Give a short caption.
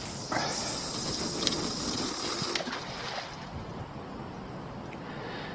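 Fishing rod and reel being worked just after a cast.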